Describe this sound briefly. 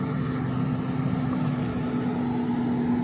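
Heavy diesel engine of a BharatBenz ten-wheel dump truck running steadily as the truck drives slowly past on a dirt haul road, its hum sinking a little in pitch.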